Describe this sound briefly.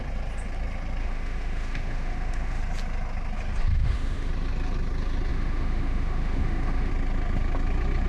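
Hyundai Galloper 4x4 driving on a rough forest track, its engine running steadily.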